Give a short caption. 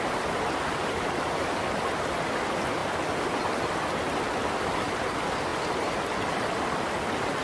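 Steady rushing of running water, like a stream.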